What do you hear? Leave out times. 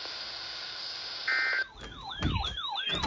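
Weather alert radios sounding their siren-style alarms for an incoming warning.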